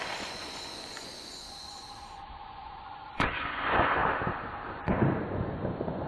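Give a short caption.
Gunshots.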